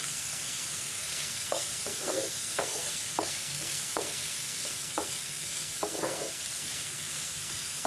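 Chopped onions, green chillies and curry leaves sizzling in oil in a non-stick pan with a steady hiss, while a wooden spatula stirs in freshly added coriander and mint. From about one and a half seconds in, the spatula scrapes the pan in short strokes about once a second.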